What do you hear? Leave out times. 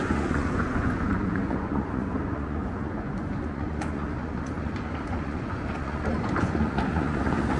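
Downtown street ambience: a steady rumble of traffic, with a few faint clicks.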